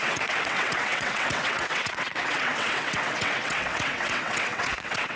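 An audience applauding, a dense patter of many hands clapping that gradually thins out toward the end.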